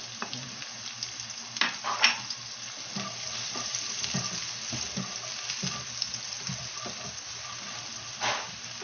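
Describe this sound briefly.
Chopped garlic sizzling in hot cooking oil in a nonstick wok as it is sautéed and stirred with a spatula.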